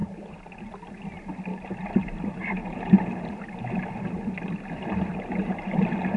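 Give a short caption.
A war canoe being paddled hard: water rushing and splashing along the hull in the pulse of the paddle strokes. There are a few sharp knocks.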